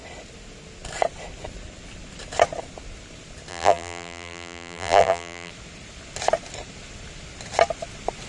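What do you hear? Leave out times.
Kitchen knife slicing a bitter gourd on a wooden chopping block.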